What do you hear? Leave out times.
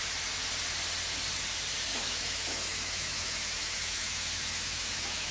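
Steady hiss over a low hum from running workshop machinery.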